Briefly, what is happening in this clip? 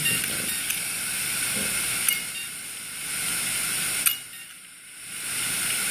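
The actuator arm of an opened hard disk drive moved by hand over the platter.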